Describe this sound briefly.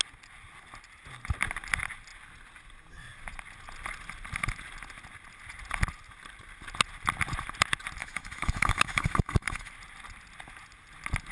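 Mountain bike descending a rocky trail: tyres rattling over stones, with frequent irregular knocks and clatters from the bike over a steady rushing noise.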